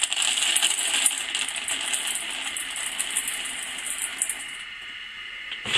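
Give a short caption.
Dry feed pellets pouring into a stainless steel bowl.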